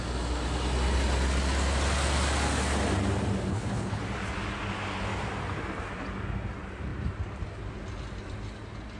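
Dump truck honking its horn once, briefly, then driving past close by, its engine and tyres loudest about two and a half seconds in and fading away as it goes.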